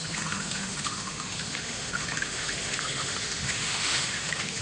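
Muddy floodwater running across a dirt lane: a steady wash of flowing water with small scattered splashes.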